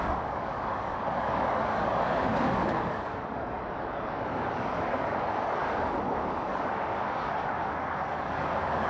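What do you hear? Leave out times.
Road traffic of lorries and cars passing close by on a motorway. The tyre and engine noise swells and eases as each group of trucks goes past.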